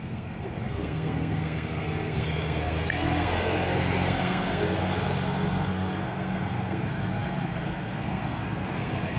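A car engine and tyre noise building as an SUV drives up the road and passes, with a steady low engine hum that fades near the end.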